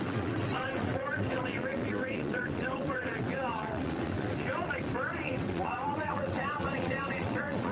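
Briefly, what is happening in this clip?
Several dirt modified race cars' V8 engines running around the oval, their pitch rising and falling again and again.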